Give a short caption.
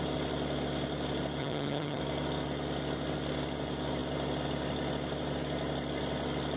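Engine of an engine-driven pump running steadily under automatic throttle control at about half throttle, holding a constant speed while the pump builds pressure toward its set target.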